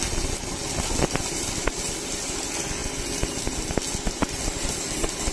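Stick-welding arc crackling and sizzling steadily, with frequent sharp pops, as a 12-number electrode burns on thin steel pipe. The current is turned down for the thin metal.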